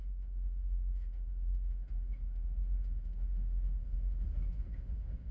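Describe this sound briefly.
Low, steady engine and road rumble heard inside the cab of a moving pickup truck.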